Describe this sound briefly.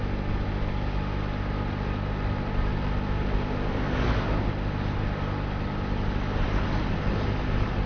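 A small automatic scooter's engine running steadily while riding along a road.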